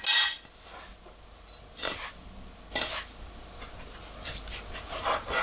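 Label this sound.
fork and plate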